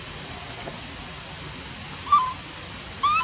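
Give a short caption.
Baby macaque crying.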